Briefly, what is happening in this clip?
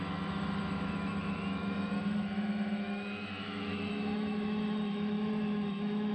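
DJI Phantom quadcopter's four electric motors and propellers humming, recorded by the camera on board.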